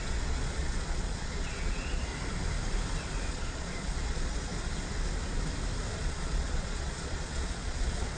Voetgangersbrug Trekvlietplein Bontekoekade, Trekvlietplein, Den Haag, Netherlands - Trekvlietplein canal footbridge, Den Haag
Trekvlietplein canal footbridge, Den Haag